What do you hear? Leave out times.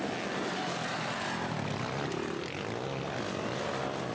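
Sidecar motocross outfits' engines revving, their pitch rising and falling as they race.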